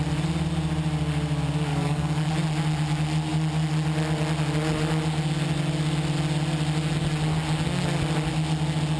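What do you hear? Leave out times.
VC 450 quadcopter's electric motors and propellers running in flight, heard from a camera on the frame: a loud, steady hum with several layered tones that shift slightly in pitch a few times.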